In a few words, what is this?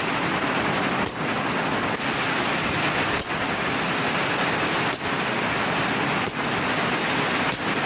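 hammer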